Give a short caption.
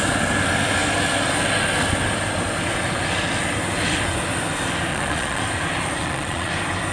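WD102 Pro rice combine harvester running steadily in the field, its engine and threshing gear making a loud, even mechanical drone.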